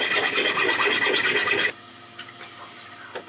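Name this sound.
scraping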